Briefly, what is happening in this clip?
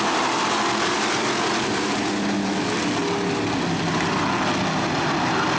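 A pack of street stock race cars running laps on a dirt oval, many engines sounding at once, their pitches rising and falling as the cars go through the turns.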